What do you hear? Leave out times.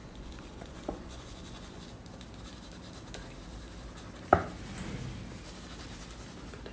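Wax crayons scratching over the paper of a colouring book in short colouring strokes, faint throughout.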